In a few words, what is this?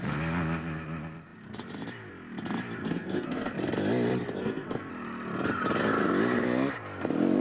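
motorcycle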